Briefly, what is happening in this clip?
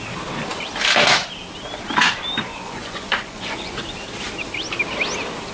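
Hands handling small hardware: scattered clicks and taps, with metal screws clinking in a plastic compartment organizer box.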